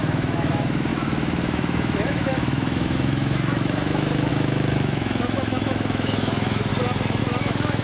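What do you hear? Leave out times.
Crowd voices over the steady running of a motorized parade float's engine.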